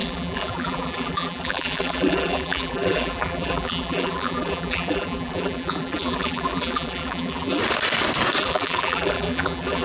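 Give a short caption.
A person chewing a crunchy orange shortbread cookie.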